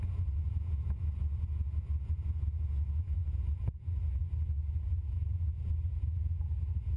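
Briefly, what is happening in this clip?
H-36 Dimona motorglider's piston engine and propeller running at low power, a loud steady low rumble heard from inside the cockpit.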